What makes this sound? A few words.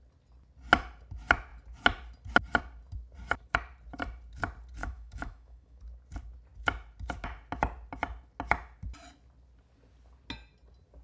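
knife chopping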